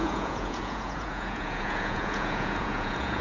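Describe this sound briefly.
Heavy truck passing close by.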